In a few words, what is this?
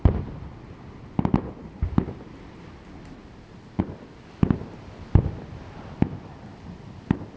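fireworks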